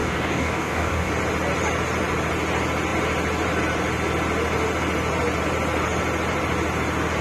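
Boat engine running at a steady speed: a constant low drone with an even hiss over it.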